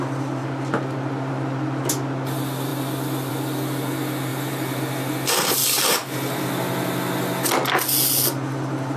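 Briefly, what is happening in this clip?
AC arc welder humming steadily as it drives current through a nickel-metal-hydride AA rechargeable cell.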